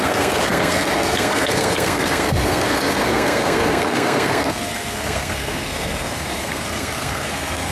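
Taro pieces deep-frying in hot oil in a wok, a dense sizzle with small pops as the freshly added taro's surface moisture boils off. About four seconds in, the sizzle drops to a quieter, steadier level.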